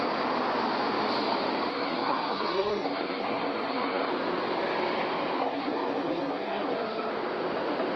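Steady road-traffic noise of vehicles passing close by: tyre and engine noise from a Scania K230UB city bus driving past, along with cars and a light truck.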